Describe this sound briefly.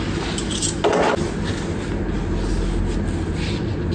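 Sheet of drawing paper being handled and clipped onto an easel board with a metal bulldog clip: soft rustling and light clicks.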